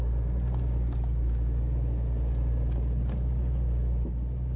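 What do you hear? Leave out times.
Jeep Cherokee XJ's engine running at crawling trail speed, heard from inside the cab, its pitch rising and falling with the throttle.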